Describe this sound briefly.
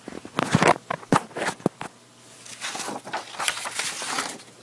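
Handling noise as a sheet of paper is lifted away and swapped for the next.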